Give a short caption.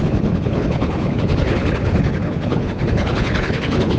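Steady rush of wheel and wind noise from a passenger coach of a steam-hauled train running at speed, with a clickety-clack from the wheels on the track, heard at an open carriage window.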